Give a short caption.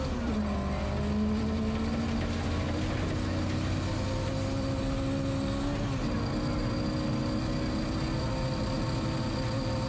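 Ford Escort MK2's Cosworth BDG four-cylinder rally engine, heard from inside the cabin, running at fairly steady revs over gravel road noise.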